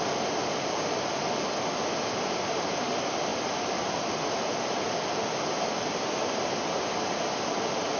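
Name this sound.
train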